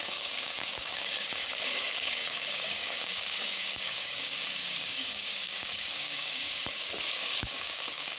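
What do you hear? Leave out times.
Pork rib pieces sizzling steadily as they sear in a little hot oil with minced onion in a stainless steel pot.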